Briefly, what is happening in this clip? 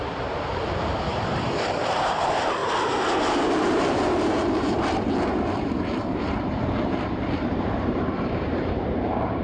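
F/A-18C Hornet's twin General Electric F404 turbofans at high power as the jet takes off and flies past.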